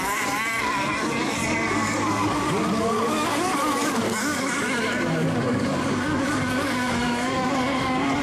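Radio-controlled racing boats running together, several small motors at once with overlapping pitches that waver up and down as they race.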